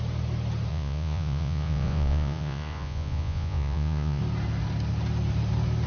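Lifted Jeep Wrangler's engine running steadily at low revs as it crawls through a rutted dirt trail, swelling briefly about two seconds in.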